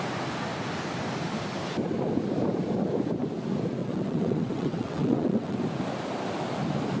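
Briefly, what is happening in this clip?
Ocean surf breaking and washing, with wind rumbling on the microphone.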